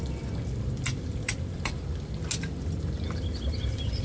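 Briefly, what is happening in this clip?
Scattered sharp clicks and knocks of a long-handled hand tool working stony, grassy ground.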